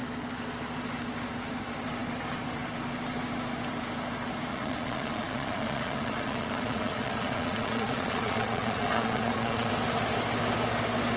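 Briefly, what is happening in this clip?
Suzuki SJ-series 4x4 engine running at low revs as the vehicle crawls over a deeply rutted dirt track, growing louder as it comes closer.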